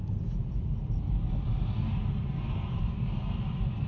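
Car engine and road noise heard from inside a moving car: a steady, heavy low rumble with faint rising and falling engine tones.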